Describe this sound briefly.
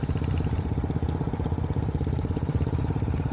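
Motorcycle engine running steadily under way, its exhaust pulsing evenly, while riding a rough off-road track.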